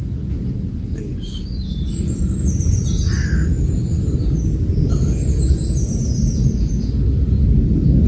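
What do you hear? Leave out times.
Garden birds chirping and singing in short scattered phrases, over a steady low outdoor rumble.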